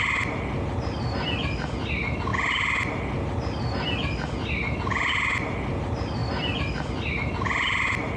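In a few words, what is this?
animal call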